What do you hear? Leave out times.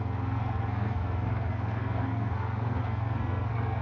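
An engine running steadily with an even, low drone.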